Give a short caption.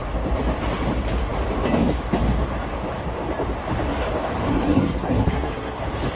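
WAP4 electric locomotive's horn sounding over the steady rumble and wheel clatter of the running ICF coaches.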